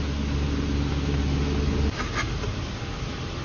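Toyota AE86 Sprinter Trueno's engine running at low, steady revs as the car rolls slowly, a low even drone. It cuts off abruptly about one and a half seconds in, leaving quieter distant engine and road noise with a few light clicks.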